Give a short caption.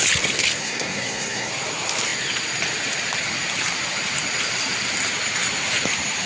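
Steady noisy hiss of outdoor background sound.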